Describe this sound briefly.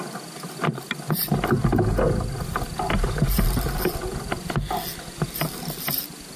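Spinning reel being cranked against a hooked fish from a kayak, with irregular clicking and rattling of reel and tackle.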